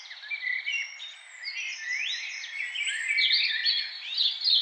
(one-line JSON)
{"title": "St Barnabas Rd, Cambridge, UK - Dawn chorus circa June 1998", "date": "1998-06-01 04:30:00", "description": "Dawn chorus, garden of 9 St Barnabas Rd, circa June 1998. Recorded with Sony Pro Walkman and ECM-929LT stereo mic.", "latitude": "52.20", "longitude": "0.14", "altitude": "20", "timezone": "Europe/London"}